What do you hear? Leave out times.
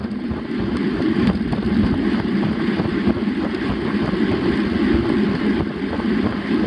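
Steady wind rush and tyre-on-pavement rumble picked up by a bicycle-mounted action camera as the bike rolls along.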